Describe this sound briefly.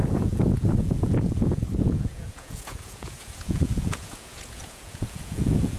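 Tranquilizer dart gun fired at an elephant.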